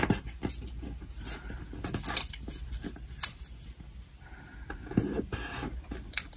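Small square of colored origami paper being folded and creased by hand against a desk: light crinkling and rustling with a few sharp clicks, the sharpest about three and a half seconds in.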